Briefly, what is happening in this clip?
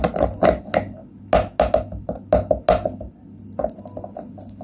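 Metal teaspoon stirring and scraping a sticky paste of ground bay leaves, honey and petroleum jelly against the inside of a glass bowl.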